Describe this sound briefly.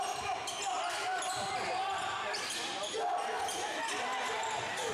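Live basketball play in a gymnasium: a basketball bouncing repeatedly on the hardwood floor amid the voices of players and spectators, carried by the hall's echo.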